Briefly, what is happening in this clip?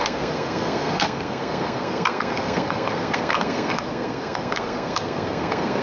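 Bolt-action rifle being handled: the bolt is worked open, drawn and slid back in, giving a run of irregular sharp metallic clicks and clacks.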